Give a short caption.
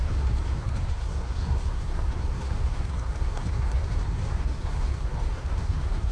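A thin stream of water pouring from a small tube and splashing onto a pond's surface, a steady patter.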